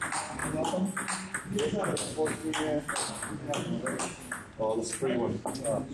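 Table tennis balls clicking off bats and tables in an echoing hall, irregular sharp ticks several times a second, with people talking indistinctly.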